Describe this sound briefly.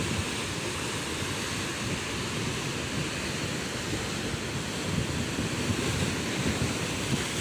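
Rough sea waves breaking and washing over low rocks, a continuous churn of surf and foam, with wind buffeting the microphone.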